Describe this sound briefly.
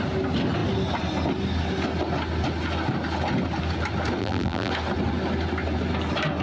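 Hitachi hydraulic excavator's diesel engine running steadily and loud while it works, loading a dump truck.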